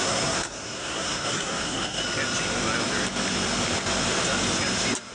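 Twin turboprop engines and propellers of a small commuter aircraft running after touchdown, heard from inside the cockpit as a steady drone with a constant high turbine whine. Two sharp clicks, about half a second in and near the end, are each followed by a sudden dip in level.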